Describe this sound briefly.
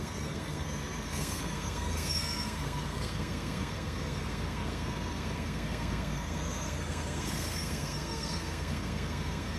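Inside a Scania L113CRL city bus under way: its rear-mounted 11-litre straight-six diesel running steadily with a faint steady whine, and several short air hisses.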